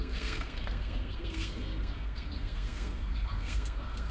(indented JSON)
{
  "title": "Yangpu Park, Shanghai - Sitting in the square",
  "date": "2013-11-26 12:04:00",
  "description": "Sitting in the square, A group of people who are eating and playing cards, Binaural recording, Zoom H6+ Soundman OKM II",
  "latitude": "31.28",
  "longitude": "121.53",
  "altitude": "3",
  "timezone": "Asia/Shanghai"
}